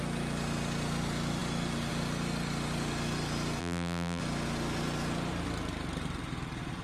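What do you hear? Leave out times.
Woodland Mills HM130max bandsaw mill's petrol engine running steadily under load as a freshly fitted, tensioned blade cuts through a cant, cutting effortlessly.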